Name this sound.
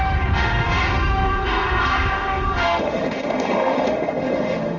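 church bell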